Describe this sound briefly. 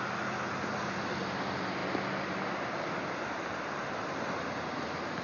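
Traffic driving through deep floodwater on a freeway, the tyres throwing up spray: a steady rushing of water with a low engine hum underneath.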